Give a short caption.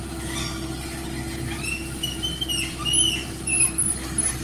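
Komatsu PC78UU-6 mini excavator's diesel engine running with a steady hum while the machine works soil.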